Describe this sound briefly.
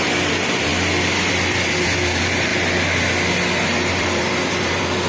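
Rail grinding machine passing at close range, its grinding stones working the rail heads, over the steady low hum of its diesel power cars. The dense grinding noise is loud and steady.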